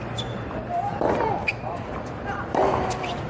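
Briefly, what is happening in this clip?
Tennis rally on a hard court.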